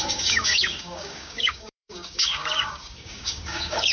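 Budgerigars chirping and chattering in short, scattered calls. The sound cuts out completely for a moment about halfway through.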